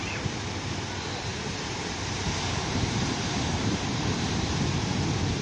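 Sea waves breaking and washing up a sandy beach: a steady rush of surf that grows louder about halfway through.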